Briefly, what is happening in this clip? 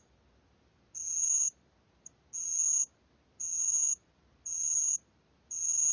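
알락방울벌레 ground cricket singing at 28 °C.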